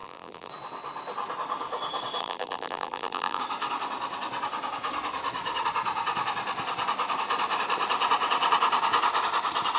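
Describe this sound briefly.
Hornby OO-gauge rebuilt W1 model steam locomotive running past, its DCC sound decoder (SWD A4 sound file) playing steam locomotive sounds through a bass-enhanced speaker, mixed with the rattle of model wheels on the track.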